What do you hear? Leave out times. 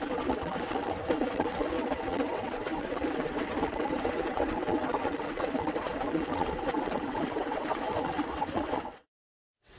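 Eggs boiling hard in a stainless steel pot: steady bubbling and rapid rattling of the eggs against the pot and each other.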